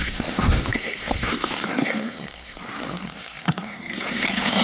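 Rustling and a few scattered sharp clicks over a faint steady hiss, from fishing line and gear being handled by hand on snow.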